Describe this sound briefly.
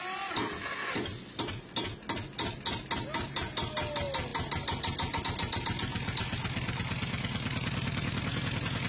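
Banknotes being flicked through rapidly by hand in a count, a regular clicking that starts slowly and speeds up into a fast, even patter.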